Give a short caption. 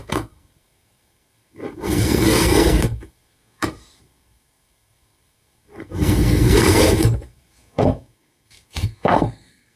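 3/16-inch round chainsaw file in a file-guide holder, sharpening a chain cutter.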